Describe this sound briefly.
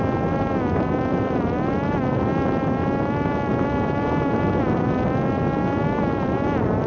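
Parrot Disco fixed-wing drone's electric motor and pusher propeller buzzing in flight, heard from on board with wind rushing past. The whine wavers up and down in pitch as the throttle and airspeed change.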